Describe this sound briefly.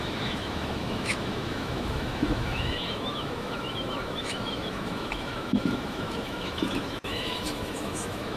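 Small birds chirping in clusters over faint outdoor background noise, with a few sharp clicks and a soft knock from hands working the dough in a metal basin.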